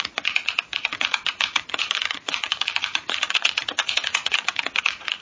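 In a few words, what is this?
mechanical keyboard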